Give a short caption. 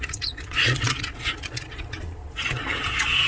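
Hard plastic clicks, snaps and rattles of Tobot transforming robot-car toys being handled and folded, their hinged parts clicking into place at irregular moments.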